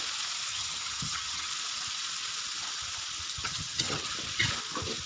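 Salted baby squid sizzling steadily in oil in a metal wok as sliced green chillies are tipped in. From about three and a half seconds in, a metal spatula scrapes and knocks against the wok as the mix is stirred.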